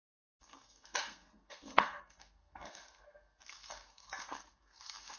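Clear plastic wrapping crinkling and rustling in irregular crackles as the plate wrapped in it is handled, starting shortly in, with a single sharp click about one and a half seconds in.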